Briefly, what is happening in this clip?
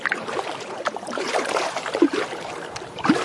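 Small waves lapping and splashing irregularly against the hull of a Future Beach Adventure 8.6 kayak, a steady run of uneven little slaps.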